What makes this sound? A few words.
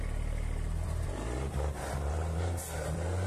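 truck engine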